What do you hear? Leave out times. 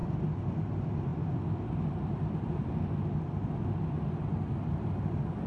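Steady, low-pitched cabin noise of an airliner in flight: the jet engines and the rush of air past the fuselage, heard from a window seat.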